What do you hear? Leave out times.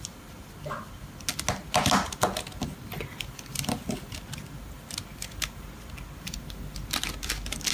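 Plastic mirror cube (3x3 mirror blocks puzzle) being turned by hand: rapid clicking and clacking as its layers snap round. The clicks come in irregular flurries with short pauses in between.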